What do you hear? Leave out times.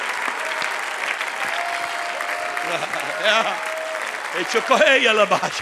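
A large congregation applauding steadily and long, a standing ovation of praise.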